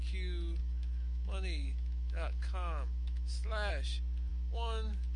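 Loud, steady electrical mains hum on the recording: a constant low drone with fainter steady overtones above it. A man's voice speaks over it in short phrases.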